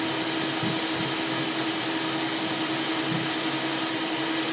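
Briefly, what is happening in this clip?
Cockpit noise of a Cessna Citation Excel taxiing off the runway after landing: the steady hum and air rush of its PW545 turbofans at low power and the cabin air.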